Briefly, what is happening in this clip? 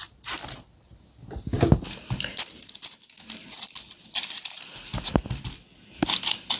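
Parchment baking paper rustling and crinkling as hands press and set dough logs on a lined baking tray, in short irregular crackles with brief pauses.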